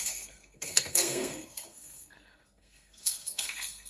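Rustling and knocking of 300-ohm ladder line being handled and laid out on a wooden worktop, with tools moved on the wood. The sound comes in three bursts, the loudest about a second in.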